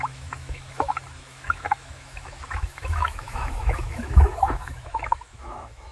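Sea water sloshing and splashing around a camera held at the surface, with scattered small splashes over a low rumble.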